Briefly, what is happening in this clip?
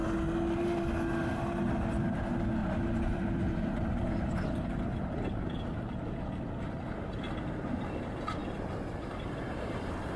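AGCO White 6215 tractor's diesel engine running steadily under load as it pulls a John Deere 714 Mulch-Tiller chisel plow. The engine is loud as the tractor passes close and fades as it moves away.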